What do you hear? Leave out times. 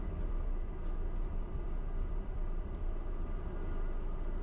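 Double-decker bus heard from inside its upper deck while driving.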